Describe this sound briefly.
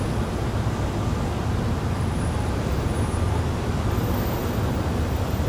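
Steady urban ambience: a low, even rumble of distant traffic with a light hiss above it.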